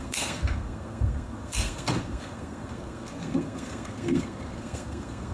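Two sharp snips of scissors cutting through lily stems, about a second and a half apart, followed by a couple of faint light knocks.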